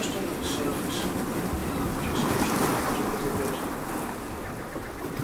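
A rushing noise that swells to its loudest a little before halfway through and then eases off.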